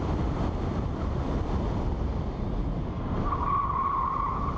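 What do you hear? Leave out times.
Subaru BRZ's flat-four engine at speed on an autocross run.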